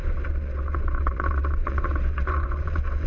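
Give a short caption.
Airflow buffeting the microphone of a camera mounted on a hang glider in flight: a loud, steady, low wind rumble.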